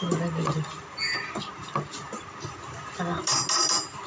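Hands mixing and picking up rice from steel plates, with light clinks and scrapes on the metal, and a louder clatter about three and a half seconds in. A brief low hum of a voice near the start.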